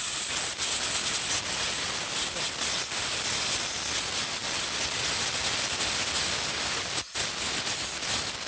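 Compressed air hissing steadily as it blows out the threaded bolt hole in the aluminium cylinder head, clearing diesel fuel that had made the injector bolt go in tight. The air cuts out for a moment about six and a half seconds in.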